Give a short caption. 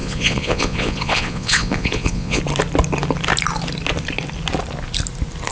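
Close-miked eating sounds: a person biting into and chewing pizza.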